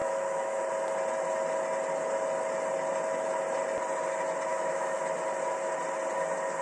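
Bench drill press running steadily, spinning a cloth buffing wheel loaded with green polishing compound: an even motor hum with a constant whine that does not change pitch.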